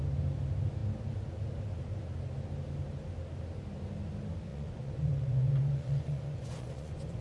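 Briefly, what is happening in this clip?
Tarot cards being handled and shuffled.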